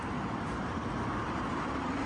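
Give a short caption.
Road traffic on a town street.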